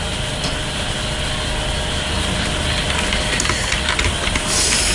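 Computer keyboard keys clicking as a command is typed, in a short run of keystrokes about two and a half to four seconds in, over a steady low rumble.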